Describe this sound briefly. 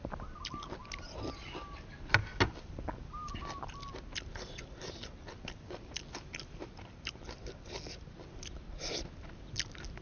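Close-miked chewing and crunching of food, fresh kradon leaves with fish laab and fish, with many irregular sharp mouth clicks and smacks.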